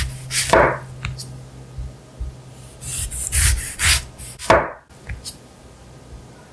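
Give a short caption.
Chef's knife slicing a whole-peel orange into thin rounds on a wooden cutting board.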